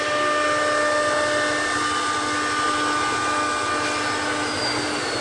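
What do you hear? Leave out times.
CNC router spindle and bit cutting a door panel pattern into a board, a steady machine whine over a cutting hiss.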